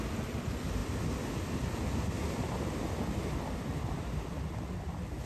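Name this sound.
wind and water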